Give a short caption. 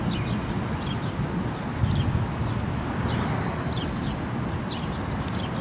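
Wind buffeting the microphone in low, swelling gusts ahead of a storm front, with many small birds chirping throughout.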